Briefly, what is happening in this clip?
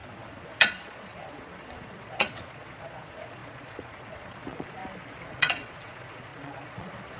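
Oil and sauce sizzling steadily in a frying pan as pieces of salted fish are laid in.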